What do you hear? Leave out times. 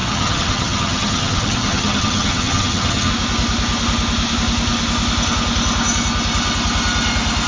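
Vertical band saw running steadily while ripping an albasia log lengthwise into boards, the machine's even drone and the blade's cut carrying through without a break.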